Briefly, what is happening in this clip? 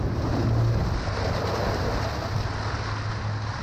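Wind buffeting the microphone over rushing river water slapping and splashing against the raft's inflatable pontoons as it runs a small rapid.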